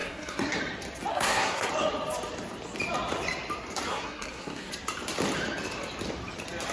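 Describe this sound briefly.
Badminton doubles rally.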